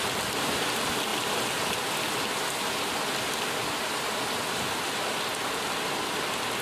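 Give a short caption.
Heavy rain pouring down onto a flooded street and nearby roofs: a loud, steady, dense hiss of falling water that does not let up.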